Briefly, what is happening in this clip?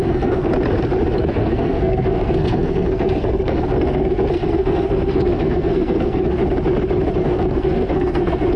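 15-inch gauge steam locomotive River Irt running along the line, heard from on board: a steady, unbroken rumble with a constant hum.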